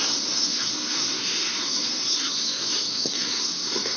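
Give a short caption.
Steady high-pitched insect chirring.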